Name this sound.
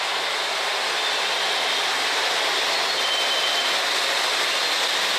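diesel railcar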